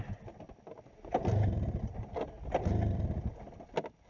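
Arctic Cat Jag 440 snowmobile engine running in surges, swelling and falling back three times, with scattered sharp knocks and a clear knock near the end.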